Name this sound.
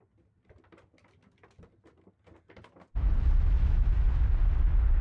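explosion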